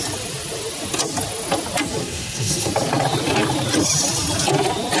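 Reely Free Men RC scale crawler's electric motor and geared drivetrain whirring as it crawls, with a series of sharp cracks and knocks as its tyres roll over twigs and stones, the loudest near the end.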